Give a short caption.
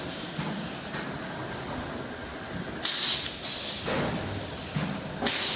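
Pneumatic clamp and upset cylinders of a copper-aluminium tube resistance welding machine releasing air in loud hissing bursts.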